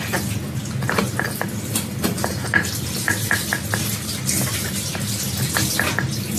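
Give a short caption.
Cleaver chopping garlic cloves on a wooden cutting board: irregular sharp knocks of the blade on the wood, with a steady low hum underneath.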